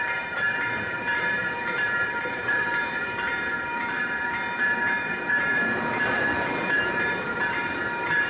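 A train rolling past with its wheels squealing high and wavering on the rails, over a steady rhythmic ringing of a grade-crossing bell. The low rumble of the train grows about five and a half seconds in.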